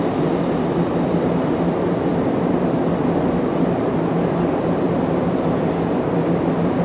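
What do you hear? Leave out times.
Steady low hum of a Tokyu 8500 series train standing at an underground platform.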